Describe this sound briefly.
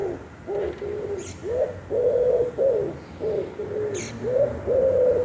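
A pigeon cooing.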